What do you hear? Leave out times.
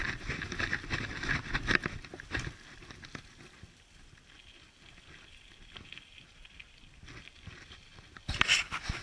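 Dog scooter rolling and rattling over a bumpy dirt track, its wheels and frame giving a rough rumble full of small knocks, with wind on the microphone.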